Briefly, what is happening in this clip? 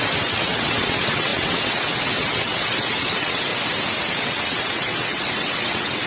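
Stovetop pressure cooker blowing its first whistle.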